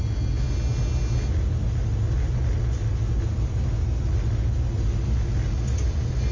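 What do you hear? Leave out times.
Steady low rumble inside an electric train's driver's cab running at speed, with thin high electrical whines above it that change pitch a few times and a few faint clicks.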